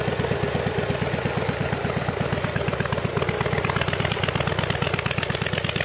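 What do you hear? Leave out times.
Harley-Davidson 1340 cc Evolution air-cooled V-twin running steadily at idle, a dense, even run of exhaust pulses at a constant level.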